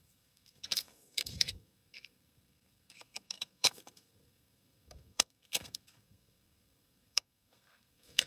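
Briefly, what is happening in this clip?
Oyster shells clacking against a tree trunk and each other as they are stuck onto the bark: about a dozen sharp, separate clicks and knocks at irregular intervals, with a low rumble between some of them.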